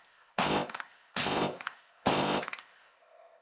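Suppressed DPMS 16-inch AR-15-pattern rifle firing four short bursts of rapid fire. Each burst lasts about half a second, and they come less than a second apart.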